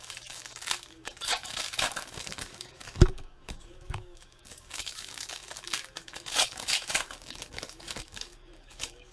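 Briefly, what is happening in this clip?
Trading cards being handled: slid, flipped through and dealt one by one onto a stack.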